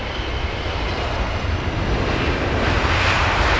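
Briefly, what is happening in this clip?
Jet airliner on final approach passing close by.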